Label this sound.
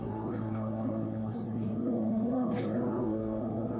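machine hum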